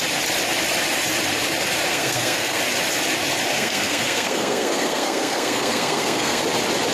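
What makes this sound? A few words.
stream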